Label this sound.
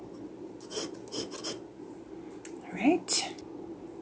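pen on paper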